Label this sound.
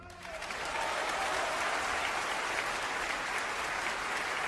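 bicycle tyres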